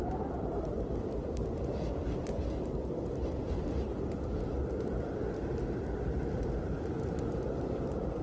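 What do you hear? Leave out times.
Steady low rumble of a storm, with scattered sharp crackles and pops from a wood fire.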